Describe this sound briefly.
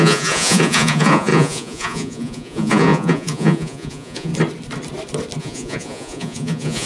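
Hand-tool and handling noises at a gas water heater's control valve: irregular metallic clicks, knocks and scrapes of an open-end wrench and fittings as the burner assembly's tube nuts and thermocouple line are worked.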